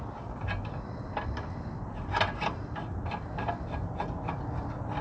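Light metallic clicks and ticks of a fill-station connector being threaded by hand onto an SCBA cylinder valve, a small cluster of louder clicks about two and a half seconds in, over a steady low hum.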